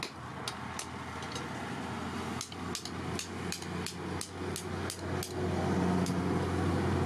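Hand hammer forging red-hot rebar on a steel anvil: three blows, a pause of about a second and a half, then a quick run of about ten sharp ringing strikes at roughly three a second, with one more near the end.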